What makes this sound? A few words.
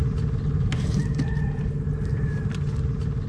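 rooster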